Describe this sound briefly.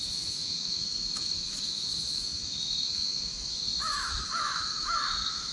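Crickets or other insects chirring steadily.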